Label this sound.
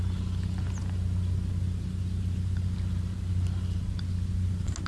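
clicks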